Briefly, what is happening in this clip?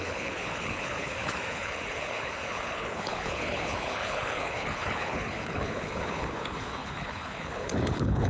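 Inline skate wheels rolling on wet asphalt, a steady hiss.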